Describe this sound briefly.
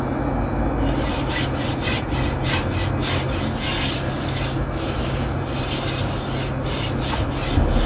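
Silicone pastry brush stroked back and forth over a non-stick frying pan, spreading oil.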